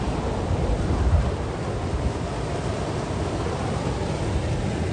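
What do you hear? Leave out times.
Steady rush of river water pouring over rock at a waterfall.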